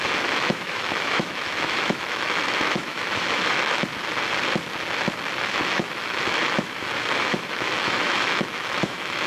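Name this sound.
fireworks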